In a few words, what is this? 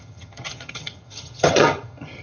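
beads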